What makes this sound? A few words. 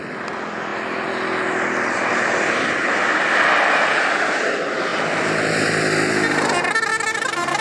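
bus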